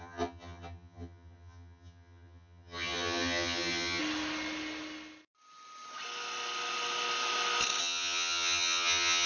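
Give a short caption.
Small bench band saw running and cutting an eighth-inch aluminium strip, with its vacuum dust extraction going: a loud, steady machine noise with a high whine, after a few handling knocks.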